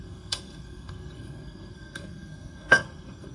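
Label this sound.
labware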